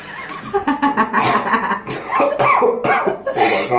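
A man coughing repeatedly, several harsh coughs in a row, from the burn of ghost-pepper spiced instant noodles he has just tasted.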